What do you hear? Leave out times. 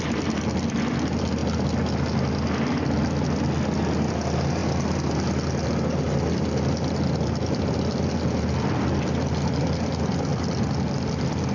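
Rail dragster's engine idling steadily, without revving up.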